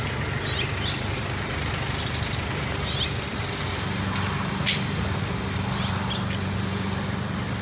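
Street ambience: a steady low hum, likely traffic or an engine, with a bird giving two short, high trilled chirps a couple of seconds in. A single sharp click comes about five seconds in.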